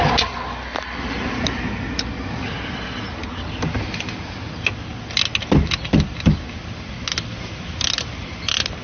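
A ratchet wrench with a socket extension being handled, metal tools clinking and knocking, with a few heavier knocks just past the middle and scattered light clicks near the end.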